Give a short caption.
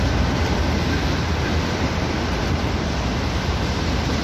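Steady rushing outdoor noise.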